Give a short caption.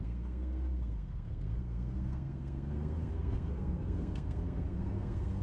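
Sherp amphibious ATV's diesel engine running under load as the vehicle drives out of the water onto the river ice.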